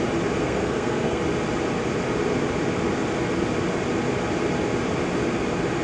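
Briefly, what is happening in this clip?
Steady running noise of a film-converting machine feeding HDPE plastic film over its rollers: a constant mechanical hum with several steady tones.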